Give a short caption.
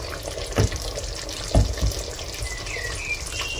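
Thick cooked African breadfruit (ukwa) pottage being transferred from a stainless-steel pot into a ceramic plate.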